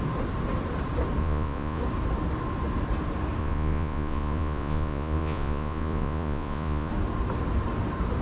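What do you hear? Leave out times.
Escalator running: a steady mechanical rumble with a faint constant hum, heard while riding it.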